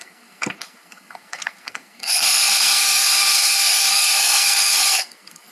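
Cordless electric screwdriver running steadily for about three seconds, backing a screw out of the garage door opener's back cover, then stopping sharply. A few light clicks and knocks of handling come before it.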